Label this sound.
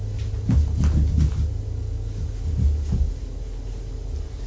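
kitten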